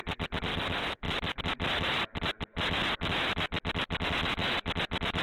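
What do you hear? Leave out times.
Loud, harsh crackling distortion from a badly overloaded recording, cutting in and out abruptly.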